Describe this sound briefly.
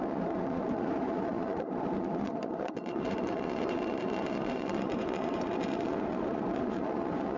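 Steady wind rush and tyre hum from a road bike rolling fast on asphalt, heard through a camera mounted on the bike.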